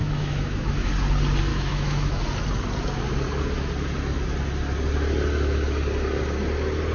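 A motor vehicle's engine running close by, its low hum dropping to a deeper note about halfway through, over a steady hiss of rain.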